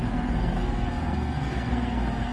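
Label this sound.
cutlery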